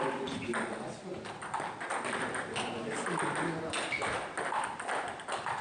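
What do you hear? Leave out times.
Table tennis balls clicking off rackets and the table in quick, irregular rallies. Clicks from more than one table overlap.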